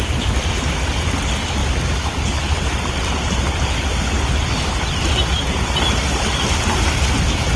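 A motor boat under way: a steady low engine rumble mixed with wind buffeting the microphone.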